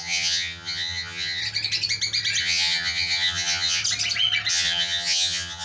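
Cockatiels chirping and chattering in a continuous stream of rapid, short, high chirps.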